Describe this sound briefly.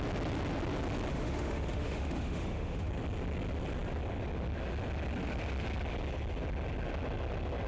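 Freight train led by BNSF ES44C4, BNSF C44-9W and NS SD70M-2 diesel locomotives approaching and passing close by, very loud. The deep rumble of the diesel engines builds first.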